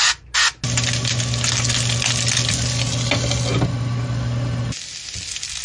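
An oil spray bottle is pumped a couple of times over a frying pan. Then food sizzles loudly in the pan under a glass lid, with a steady low hum, for about four seconds. This cuts off abruptly about five seconds in, leaving quieter scraping as rice is stirred in the pan.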